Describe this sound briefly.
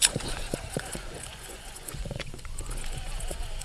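A low rumble of wind on the microphone.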